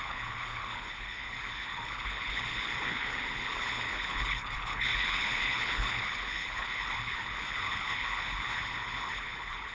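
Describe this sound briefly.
Steady rush of air past a camera microphone on a paraglider in flight, swelling and easing slowly.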